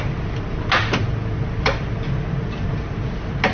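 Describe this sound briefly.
A steady low rumble with about six sharp clicks and knocks scattered through it.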